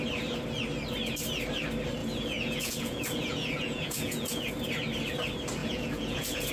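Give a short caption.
Many baby poultry chicks peeping nonstop in brooders, a dense chorus of short high chirps.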